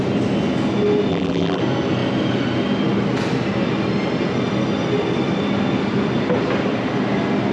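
Steady mechanical hum and rush from the fans and compressors of glass-door refrigerated display cabinets, with a few low humming tones held throughout.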